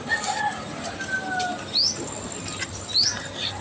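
Birds chirping faintly: thin whistled notes and two quick rising chirps, about two and three seconds in.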